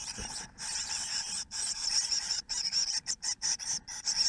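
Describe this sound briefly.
Blue tit nestlings begging inside a nest box.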